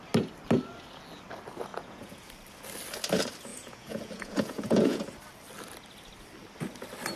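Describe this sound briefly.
A hatchet striking the hard, fire-baked clay crust sealed around a whole lamb. First comes a quick run of about nine sharp knocks.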